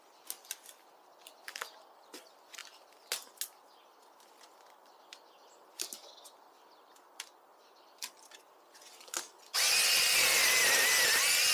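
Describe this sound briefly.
Scattered cracks and clicks of dry sticks and twigs being handled and stepped on.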